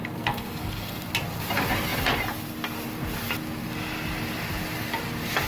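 Chopped broccoli and mushrooms sizzling in a hot non-stick frying pan as they are tipped in and stir-fried, with repeated scraping and clicking strokes of a wooden spatula against the pan.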